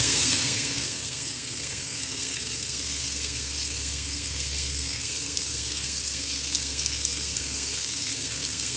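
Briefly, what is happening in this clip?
A Wagyu New York strip steak sizzling in hot fat in a frying pan alongside garlic cloves, with a steady hiss.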